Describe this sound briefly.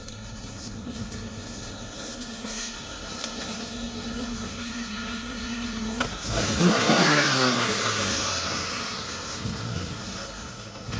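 Suzuki Samurai engine running steadily.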